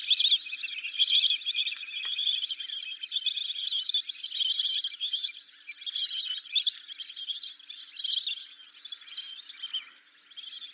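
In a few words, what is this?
duck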